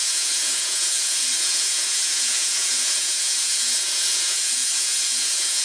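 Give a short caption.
Harris oxy-fuel torch's welding flame hissing steadily as filler rod is fed into steel.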